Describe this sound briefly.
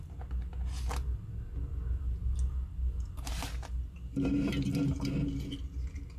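Soft handling clicks and knocks.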